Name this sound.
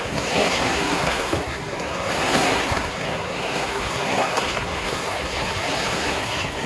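water waves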